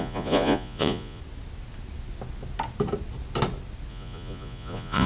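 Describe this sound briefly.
Sharp plastic clicks as DDR3 memory sticks are pushed into a motherboard's DIMM slots and the slot retention tabs snap shut, with light handling noise between.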